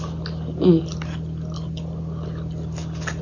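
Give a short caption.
Close-miked mouth sounds of a woman chewing a forkful of sautéed vegetables, including a piece of pepper.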